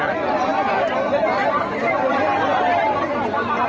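Crowd chatter: many men talking and calling out at once, overlapping voices with no single speaker standing out.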